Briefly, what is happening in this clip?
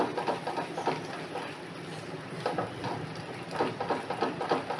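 Spatula stirring and scraping through a hot, bubbling fudge mixture in a nonstick pan, in irregular runs of strokes over a steady sizzle from the cooking mixture as coffee is worked in.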